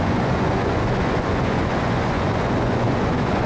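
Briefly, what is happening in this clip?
Radio-controlled P-51 Mustang model in flight, its engine and propeller running steadily under a heavy rush of wind over the onboard microphone, with a faint engine hum that comes and goes as it manoeuvres.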